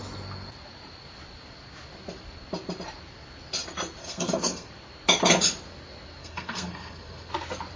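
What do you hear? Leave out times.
Tableware being handled on a wooden table.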